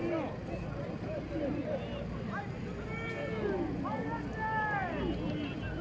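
Spectator crowd voices: several people talking and calling out at a distance, with no voice close to the microphone, over a low steady hum.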